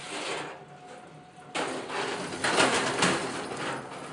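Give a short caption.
Flattened oil-drum sheet steel being handled and worked.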